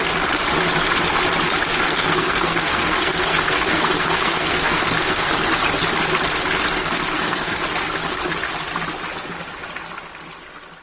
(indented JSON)
{
  "title": "R. da Sra. da Estrela, Portugal - Caminhada PreAmp S4",
  "date": "2020-07-22 17:10:00",
  "description": "Tascam DR-05 - PreAmp - Projeto Abraça a Escola",
  "latitude": "40.25",
  "longitude": "-7.48",
  "altitude": "419",
  "timezone": "Europe/Lisbon"
}